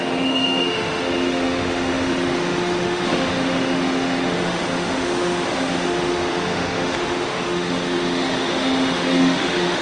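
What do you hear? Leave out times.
São Paulo Metro Line 3 trains in the station: a steady rumble with a low motor hum.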